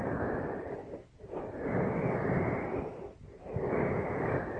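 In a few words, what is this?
hand cupping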